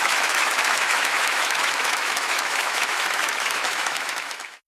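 Large audience applauding, a dense, steady patter of many hands clapping that cuts off suddenly near the end.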